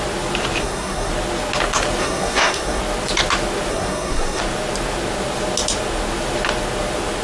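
Irregular clicks of a computer mouse and keyboard, about a dozen scattered single and double clicks over a faint steady background hum.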